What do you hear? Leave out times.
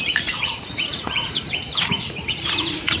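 Small birds chirping over and over in quick short notes. Several sharp clicks and knocks cut through.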